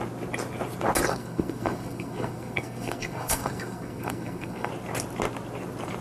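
Close-miked chewing of a mouthful of raw squid and crisp vegetables in cold broth: wet crunching with many small clicks and two sharper clicks, about a second in and again past three seconds. In the second half soju is poured from a glass bottle into a shot glass.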